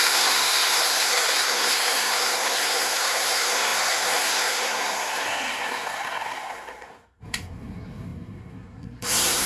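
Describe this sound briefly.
Cordless electric chainsaw motor running free, not cutting.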